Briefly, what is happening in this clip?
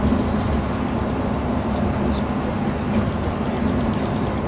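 Coach bus engine and tyre noise, heard from inside the cabin while cruising at motorway speed: a steady drone with an even low hum.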